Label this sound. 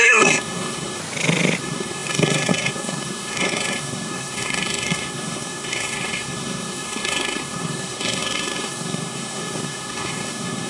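cat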